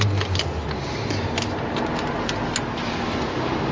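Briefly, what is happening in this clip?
A car running.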